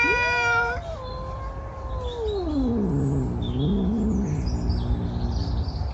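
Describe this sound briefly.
Tomcats caterwauling at each other in a standoff.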